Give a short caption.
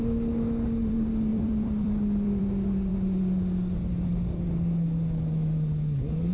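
Kawasaki Ninja ZX-6R inline-four sport bike running through an Akrapovic exhaust under way, its engine note slowly falling.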